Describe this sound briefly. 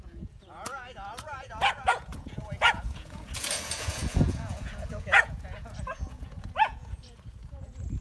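Young herding dog barking repeatedly while working sheep: short, sharp barks in irregular runs of a few at a time.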